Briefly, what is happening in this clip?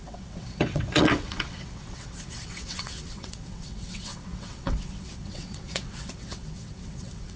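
Soft handling sounds: a few light knocks.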